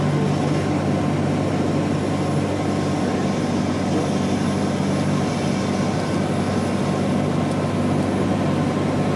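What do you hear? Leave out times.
Small single-engine propeller plane in flight, heard inside the cabin: a steady engine drone with airflow rushing over the airframe.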